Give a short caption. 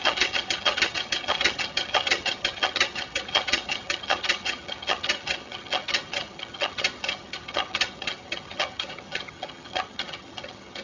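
Chein Ride-A-Rocket tin wind-up carousel's clockwork motor running.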